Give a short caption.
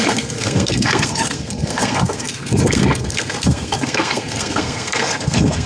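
A fishing net being hauled into a small boat by hand: uneven rustling and small knocks against the boat, over a low rumble that swells and fades.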